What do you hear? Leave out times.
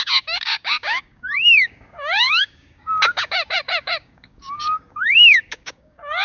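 Male Indian ringneck parakeet calling: a rapid string of short rising whistles and chirps.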